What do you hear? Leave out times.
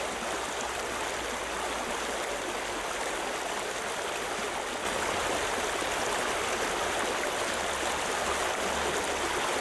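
Water of a large spring welling up and flowing across its pool in a steady rushing stream.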